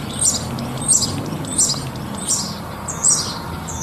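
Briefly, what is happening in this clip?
Small garden songbirds chirping and twittering: many short, high, falling chirps.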